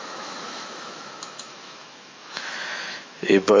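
Two faint computer-mouse clicks in quick succession about one and a half seconds in, against quiet room tone, followed by a breath and a man starting to speak near the end.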